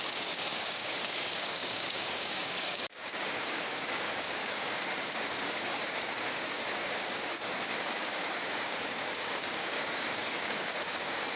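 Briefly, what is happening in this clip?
Heavy monsoon downpour: a dense, steady hiss of rain.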